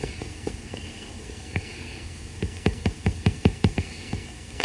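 A quick run of light taps on an iPad's glass screen, about six a second for a second and a half midway, with a few single taps before it.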